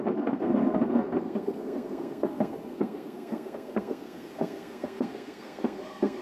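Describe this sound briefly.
Distant aerial firework shells bursting.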